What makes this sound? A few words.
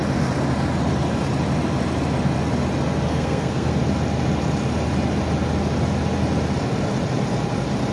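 engine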